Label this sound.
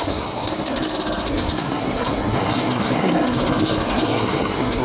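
outdoor ambience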